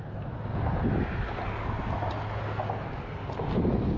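A steady low motor hum under wind noise on the microphone, with louder gusts of rumble about a second in and near the end.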